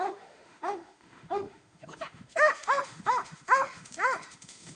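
A dog barking repeatedly: three spaced barks, then from about halfway a run of five quicker, louder barks. A steady hiss comes in at about the same point.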